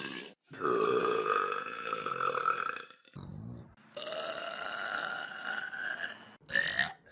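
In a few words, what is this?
burp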